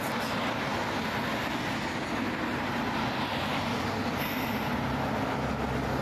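Road traffic passing close by: a loud, steady rush of engine and tyre noise, with a deeper rumble building near the end.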